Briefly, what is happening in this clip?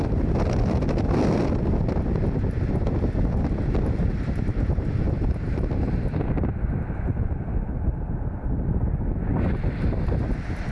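Wind rushing over the microphone with the steady road and engine noise of a car driving along a highway.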